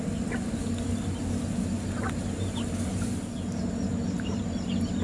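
Outdoor marsh ambience: a steady low hum with short, faint bird chirps scattered through it.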